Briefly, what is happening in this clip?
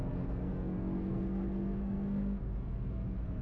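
VW Golf 7 GTI TCR's turbocharged four-cylinder engine pulling hard under acceleration.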